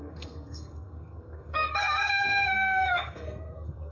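A rooster crowing once: a single loud, drawn-out call of about a second and a half, starting just under two seconds in.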